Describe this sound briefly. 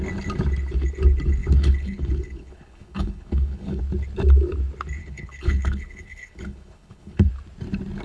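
Dry sticks and twigs being handled and snapped.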